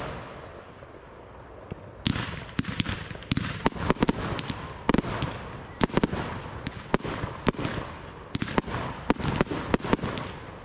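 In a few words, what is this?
fireworks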